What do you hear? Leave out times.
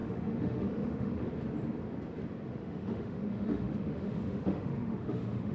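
Indian Railways passenger coaches rolling past on an arriving express train: a steady rumble of wheels on track, with now and then a single clack as a wheel crosses a rail joint.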